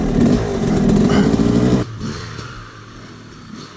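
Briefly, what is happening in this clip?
Two-stroke Yamaha YZ250 dirt bike engine heard from the rider's helmet, revving up and down as it is ridden along a trail.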